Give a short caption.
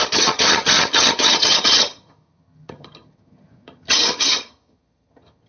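Bosch cordless impact driver hammering as it tightens a mower blade's centre bolt onto the spindle.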